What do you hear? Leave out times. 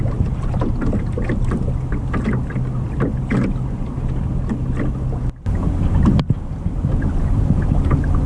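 Water lapping and splashing against the hull of a small timber sailing dinghy under way in light wind, with a steady low hum underneath. The sound breaks off and changes abruptly several times.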